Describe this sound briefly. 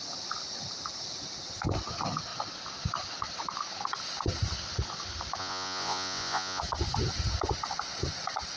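Waterfall rushing as a steady hiss, with many irregular small clicks and a few low knocks on top.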